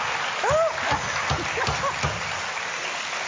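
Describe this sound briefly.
Studio audience applauding, with laughing voices and short exclamations over it.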